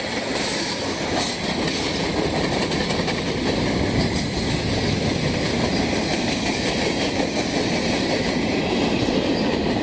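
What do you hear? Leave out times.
Freight train cars (boxcars, tank cars and centerbeam flatcars) rolling past close by: a loud, steady noise of steel wheels running on the rails that holds even throughout.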